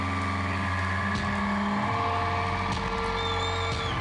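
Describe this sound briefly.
Amplified, distorted electric guitars holding a loud sustained drone over a deep low hum.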